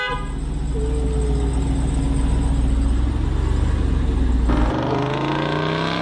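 Jeep Wrangler Rubicon 392's 6.4-litre HEMI V8 running with a steady low rumble, then revving up with a rising pitch about five seconds in.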